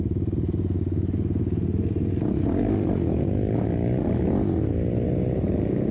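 Single-cylinder four-stroke sport quad engine running under throttle as it is ridden, its pitch rising and falling with the throttle, heard from the rider's seat.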